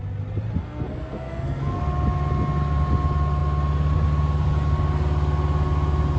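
Bobcat 743B skid steer loader running as it is driven and turned: the engine revs up about one and a half seconds in, holds at high revs with a steady whine, and eases off near the end.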